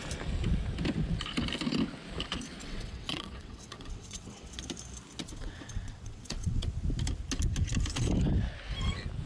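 Irregular light metallic clicks and jingling, like small metal objects being handled, over a low wind rumble on the microphone.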